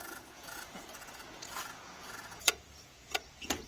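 Three sharp plastic clicks in the second half as a campervan's shore-power plug is pushed into a campsite electrical hookup socket and the hinged lid of the plastic socket box is handled.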